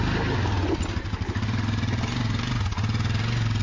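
Yamaha Grizzly 700 ATV's single-cylinder four-stroke engine running at low revs as the quad manoeuvres slowly, its note rising and falling a little with the throttle.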